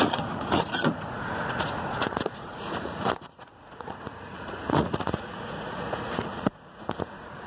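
Scattered sharp clicks and knocks over a steady rushing outdoor noise, the kind made by a handheld camera's microphone being handled and moved. The noise drops out abruptly twice.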